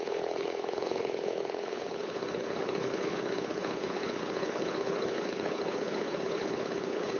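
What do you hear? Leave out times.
RCGF 15cc two-stroke gasoline model-airplane engine running loud and steady on the ground, turning a three-blade 12x8 prop through a wrap-around Pitts muffler. It is being broken in at the low recommended speed of about 2500 rpm.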